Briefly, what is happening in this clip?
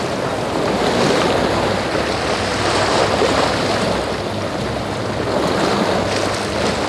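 Rough surf and churning water in an ocean inlet, with wind buffeting the microphone and the low hum of boat outboard engines underneath.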